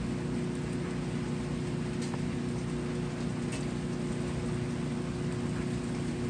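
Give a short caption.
Steady rain falling, with a few sharp drip ticks close by and a steady low hum underneath.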